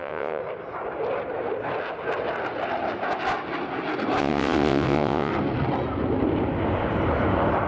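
Saab JAS 39 Gripen's single Volvo RM12 turbofan jet engine heard during a display pass, a continuous jet noise that grows steadily louder, with a deep low rumble joining about four seconds in.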